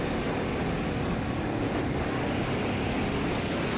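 Motorcycle on the move: a steady engine drone under a heavy, even rush of wind noise on the microphone.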